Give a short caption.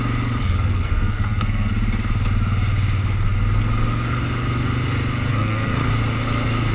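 Quad (ATV) engine running steadily under way over a gravel track.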